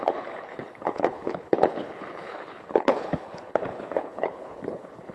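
Fireworks going off: an irregular run of sharp bangs and crackles over a hazy background.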